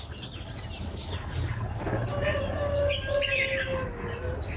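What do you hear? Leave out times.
Many birds chirping and calling in short, repeated phrases, with a few lower calls and a steady low background rumble.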